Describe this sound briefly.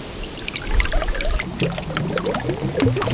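Water splashing and sloshing as hands work a fish in a mesh landing net at the river's surface, in many small irregular splashes.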